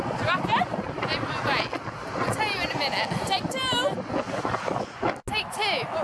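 Women's voices talking over wind buffeting the microphone and the steady rush of motorway traffic. The sound cuts out for an instant near the end.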